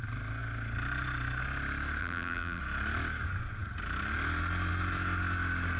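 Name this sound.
ATV engine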